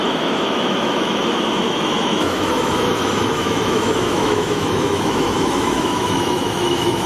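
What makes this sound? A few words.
metro train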